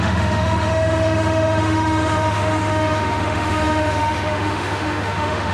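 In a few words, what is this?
freight train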